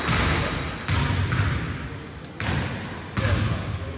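Basketball being dribbled in a gym, about five echoing bounces at roughly one a second.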